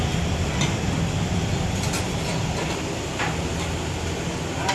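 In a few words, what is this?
traffic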